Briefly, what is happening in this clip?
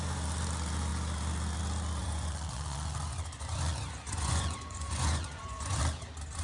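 Grave Digger monster truck's engine running loudly.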